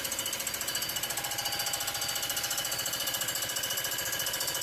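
Surface-grinding/milling machine's rotating cutter taking a light pass across a warped cast-iron IHC C60 cylinder head face. It makes a fast, even rhythmic chatter over a steady machine whine.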